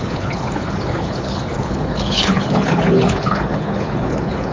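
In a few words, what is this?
watering can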